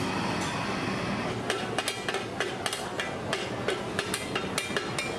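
Two metal spatulas clacking and scraping against a large flat steel frying pan as chicken pieces are stir-fried. There are rapid, irregular clacks from about one and a half seconds in, over a steady background din.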